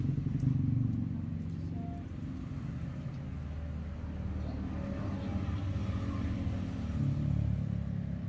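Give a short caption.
Low rumble of passing vehicles that swells and fades several times, with a few sharp clicks scattered through.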